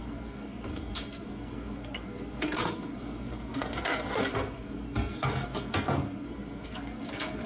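Metal kitchen utensils and cookware clinking and knocking in scattered, irregular strikes, as a steel ladle is handled against pots and a stainless colander.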